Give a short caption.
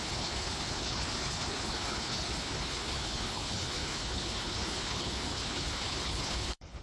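Muddy floodwater released through an open dam spillway gate, rushing and churning below it in a loud, steady wash of water noise.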